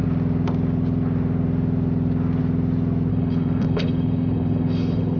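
Semi-truck's diesel engine idling steadily, with a few light clicks and knocks from flags and rods being handled on the flatbed's metal deck, a cluster of them about four seconds in.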